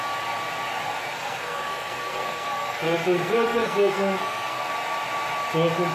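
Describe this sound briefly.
Handheld hair dryer running steadily, blowing air over a wet dog's coat: a constant rush of air with a thin steady whine.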